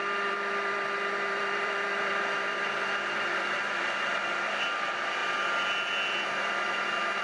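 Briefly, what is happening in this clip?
Techno Isel three-axis CNC router running.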